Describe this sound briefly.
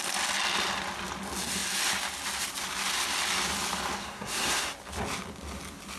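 Foam-soaked blue sponges squeezed and kneaded by plastic-gloved hands in a basin of thick liquid-soap foam: wet squishing of sponge and foam that swells and fades several times with the squeezes.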